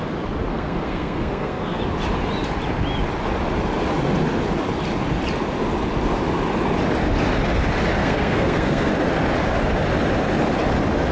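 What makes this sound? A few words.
wind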